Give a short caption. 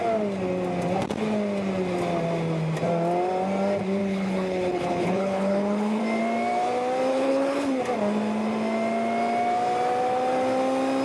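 Supercharged 2ZZ 1.8-litre four-cylinder of a 2007 Lotus Exige S, heard from inside the cabin on a track lap.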